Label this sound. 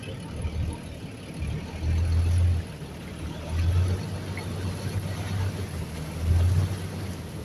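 boat engine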